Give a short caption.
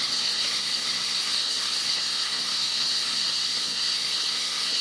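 Rig-mounted electric diamond core drill boring through a reinforced concrete (RCC) floor slab, its motor running loud and steady with a high-pitched whine over a grinding hiss.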